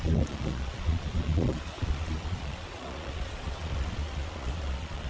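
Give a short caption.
Steady outdoor rushing noise.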